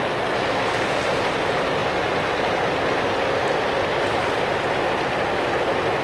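Steady, even background noise, a faint hiss-like wash with nothing standing out and no change.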